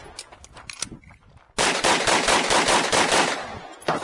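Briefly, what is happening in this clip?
Semi-automatic pistol fired rapidly close to the microphone.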